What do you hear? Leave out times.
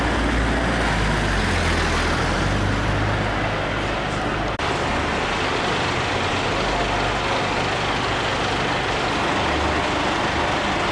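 Diesel engines of Scania fire engines running, a steady low rumble amid street traffic noise, with no siren sounding.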